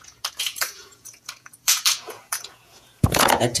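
Scattered light clicks and rustles of small plastic toy figures being handled, then a loud burst of rubbing and bumping on the phone's microphone near the end as the phone is picked up, just before a spoken word.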